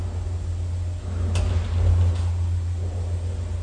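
Low steady hum of an old, modernized elevator running, swelling for a moment about one and a half seconds in, with a single sharp click at about the same time.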